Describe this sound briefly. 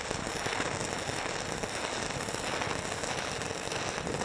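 Shielded metal arc (stick) welding with an E6010 cellulose-flux electrode running a bead on steel plate.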